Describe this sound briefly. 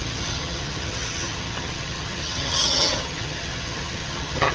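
Wood lathe running with a steady motor hum while a hand-held turning tool cuts and scrapes a small spinning wooden pot.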